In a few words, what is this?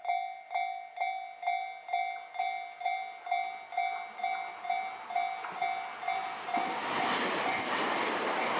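train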